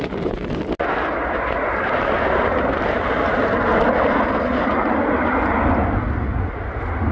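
Jet airliner engine noise, a steady dense roar that breaks off briefly about a second in and then holds, with a deeper rumble building near the end. Wind buffets the microphone in the first moments.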